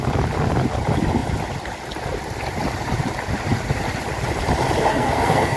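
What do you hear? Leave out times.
Wind noise on the microphone over the wash of sea waves on rocks.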